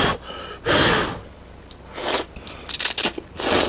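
A person slurping instant ramen noodles close to the microphone: about five short, noisy sucking pulls in four seconds, with chewing between them.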